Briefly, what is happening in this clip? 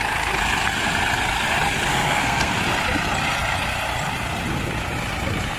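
Diesel farm tractor engine running steadily while pulling a tine cultivator through tilled soil.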